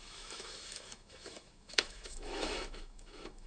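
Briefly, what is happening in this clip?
Paper label stock rustling and sliding as it is fed through a thermal label printer's media path.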